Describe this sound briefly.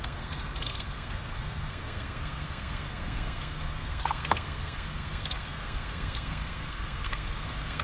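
Scattered, irregular light metallic clicks and clinks from a hand tool with a Torx T40 bit as the two coil-pack bolts are fitted and tightened, over a steady low rumble.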